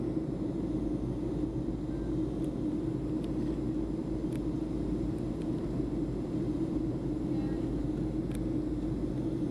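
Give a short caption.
Steady cabin noise inside a Boeing 737 airliner coming down to land: a constant drone of the jet engines and the air rushing past the fuselage, with a low hum that never changes.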